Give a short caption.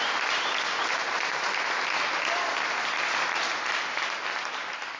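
Audience applause.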